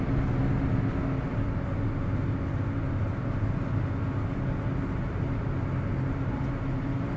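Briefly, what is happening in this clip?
Ferry engines running at a steady, unchanging low drone, with a constant hum over it.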